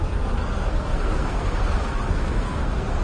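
Steady rushing roar of water pouring through an open dam, with wind rumbling on the microphone.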